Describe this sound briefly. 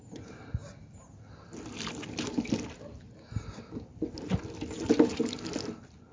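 Boiling water being poured in irregular spells onto a wire-mesh cage trap and the snow beneath it, splashing and trickling with short pauses between pours.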